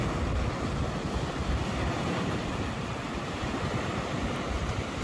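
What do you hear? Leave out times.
Sea surf washing in steadily, with wind blowing on the microphone: an even rushing noise that rises and falls a little.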